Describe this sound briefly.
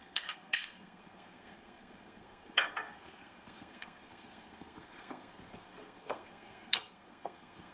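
A metal spoon clinking and scraping against a steel saucepan as milk and mawa are stirred for rabdi.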